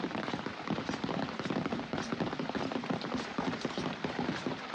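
Rain falling, with many irregular drops tapping and dripping onto hard surfaces in a dense patter.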